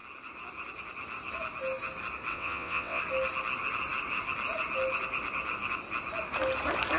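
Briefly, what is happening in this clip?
Wetland ambience: a dense steady chorus of frogs and insects fading in.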